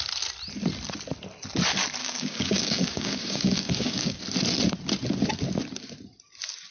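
Loud close rustling and crinkling with many sharp clicks and scrapes, from a phone being picked up and moved about against the body and clothing.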